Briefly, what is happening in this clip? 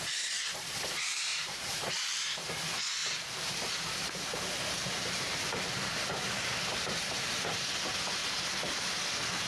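GWR 2800-class 2-8-0 steam locomotive No. 2857 working past, its exhaust chuffing in a steady rhythm.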